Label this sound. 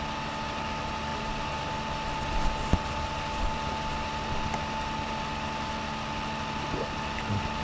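background hum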